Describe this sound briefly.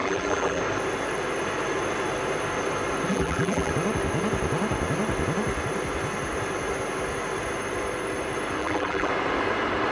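Benchtop drill press running and drilling steel.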